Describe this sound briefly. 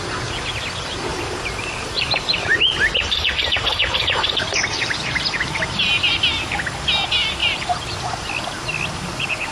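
Wild songbirds chirping and singing over a low outdoor background.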